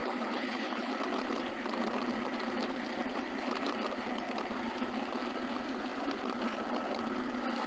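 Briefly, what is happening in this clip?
HO scale model train rolling along the track: a steady mechanical running noise, with irregular sharp clicks as the wheels cross rail joints and turnouts.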